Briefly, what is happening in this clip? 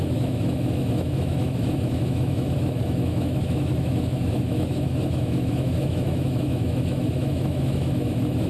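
NHRA Pro Stock car's naturally aspirated 500-cubic-inch V8 running steadily at a high idle, heard from inside the car.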